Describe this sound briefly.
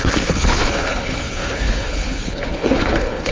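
Schwinn Axum mountain bike ridden along dirt singletrack: steady tyre and drivetrain rattle over a low rumble.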